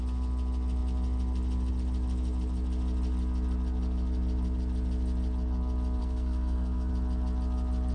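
Long wooden didgeridoo played as a loud, steady low drone, rich in overtones. The upper overtones shift slightly near the end.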